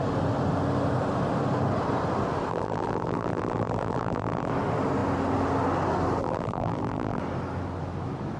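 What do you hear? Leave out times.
Street traffic: a motor vehicle passes.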